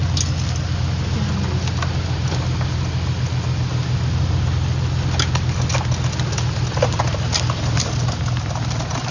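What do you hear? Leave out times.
A flock of feral rock pigeons feeding on scattered sunflower seeds: many short pecking clicks and wing flutters, with some cooing, over a steady low hum.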